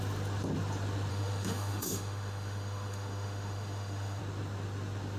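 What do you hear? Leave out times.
Three light clicks and clinks of a small phone part and tools being handled on the repair bench.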